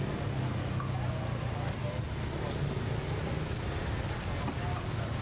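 Roadside market ambience: a steady low rumble of traffic under scattered background voices.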